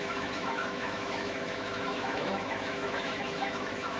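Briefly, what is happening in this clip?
Aquarium water trickling and dripping steadily over a faint, steady hum.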